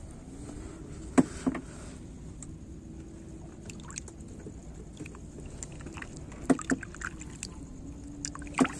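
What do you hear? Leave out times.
Sharp wooden knocks and bumps on a small wooden fishing boat, heard a few times at uneven intervals, over faint water noise and a steady low hum.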